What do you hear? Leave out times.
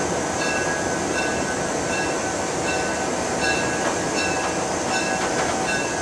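Inside a locomotive cab as it rolls slowly along yard track, with the locomotive running steadily.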